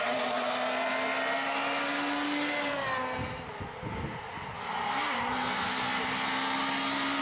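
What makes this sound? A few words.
race car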